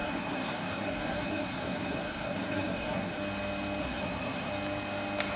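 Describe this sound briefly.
Variac (variable autotransformer) humming steadily under a filament-lamp load as its knob is turned up, a low electrical hum made of several steady tones.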